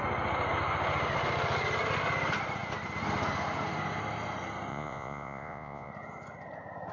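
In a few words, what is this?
motor vehicle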